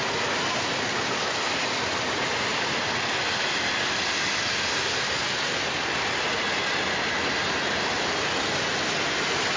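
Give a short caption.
Freight cars of a long mixed freight train rolling past close by: a steady rush and rumble of steel wheels on rail, with a thin high wheel squeal over it.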